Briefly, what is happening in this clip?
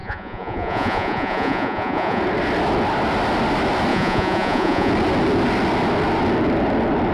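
Jet roar from the four Rolls-Royce Olympus turbojets of an Avro Vulcan B2 bomber in a display pass.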